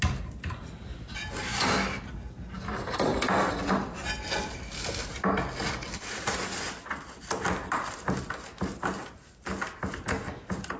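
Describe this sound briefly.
Irregular clicks, light metallic knocks and rubbing as the metal case, heatsink board and fans of a small crypto miner are handled and fitted together.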